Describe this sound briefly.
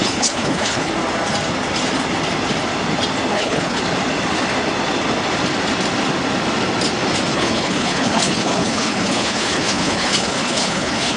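Freight train of covered sliding-hood wagons rolling steadily past, a continuous rumble and rattle with the wheels clicking over the rail joints.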